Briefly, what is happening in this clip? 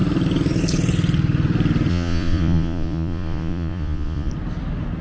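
A motorcycle passing on the street.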